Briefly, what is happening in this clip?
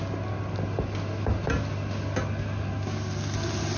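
Chopped onions tipped from a plastic chopping board into a frying pan of hot melted butter.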